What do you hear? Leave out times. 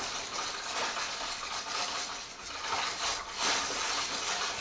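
Live experimental percussion: a dense, unbroken texture of small clicks and rattles.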